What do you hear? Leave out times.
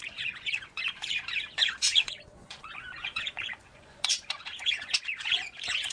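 A flock of budgerigars chirping and warbling together: a dense, continuous chatter of trills broken by sharp high chirps, with a few brief lulls.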